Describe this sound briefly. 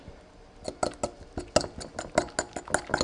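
A fork beating raw eggs and grated pecorino in a ceramic bowl.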